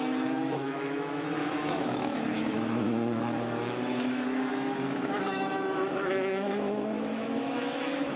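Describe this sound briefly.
Several Le Mans endurance race cars, a Ford GT among GT and prototype cars, running at speed through a corner. Their engine notes overlap and rise and fall in pitch with throttle and gear changes.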